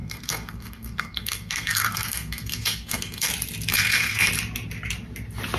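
An eggshell being cracked and pulled apart by hand: faint, irregular crackling with small clicks, loudest about halfway through.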